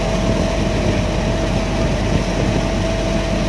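River ferry's engine running steadily under way, a continuous low rumble with a constant hum over it.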